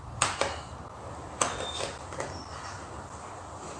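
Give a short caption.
Small plastic LEGO cheese slopes being pried off and pressed onto a baseplate: faint scattered clicks and taps.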